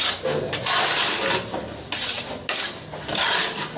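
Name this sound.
putty knife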